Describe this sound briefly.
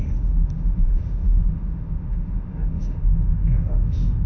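Car cabin noise while driving slowly: a steady low rumble of the engine and the tyres on the road, with a single low thump late on.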